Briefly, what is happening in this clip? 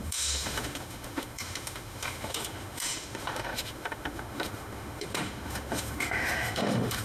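Scattered plastic clicks, taps and clatter of a distributor rotor and cap being pressed back into place on a points-ignition distributor, with rubber spark plug wires being handled.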